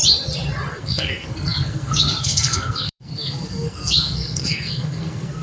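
Small birds chirping in short, scattered calls over a steady low hum; the sound cuts out for a moment about two and a half seconds in.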